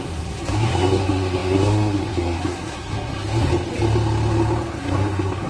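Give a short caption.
JCB backhoe loader's diesel engine running and revving up several times as the machine works to lift an overturned truck.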